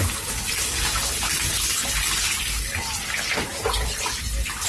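Water splashing and dripping as a hanging pig carcass is doused by hand from a bucket, with a few louder splashes.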